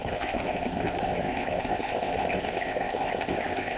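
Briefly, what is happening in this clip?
Scuba diver's breathing through a regulator, heard underwater.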